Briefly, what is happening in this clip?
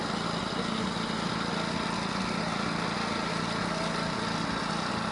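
A steady, unbroken mechanical drone, like a motor running, with a hiss spread over it.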